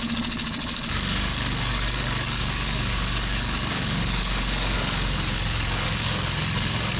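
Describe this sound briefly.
Small boat motor running steadily with a constant hum.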